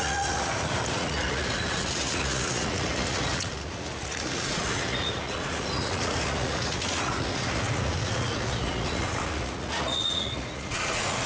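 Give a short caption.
CSX double-stack container well cars rolling slowly past on steel rails: a steady rumble of wheels on track.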